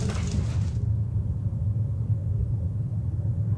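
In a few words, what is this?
dog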